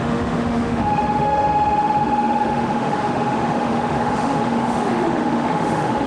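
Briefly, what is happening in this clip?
Kyushu Shinkansen 800 series bullet train standing at the platform with its electrical equipment running.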